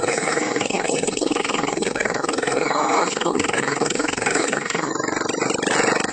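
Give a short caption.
Motorbike engine mounted on a homemade wooden cart, running steadily as it drives the cart along.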